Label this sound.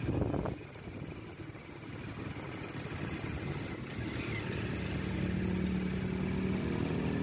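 traffic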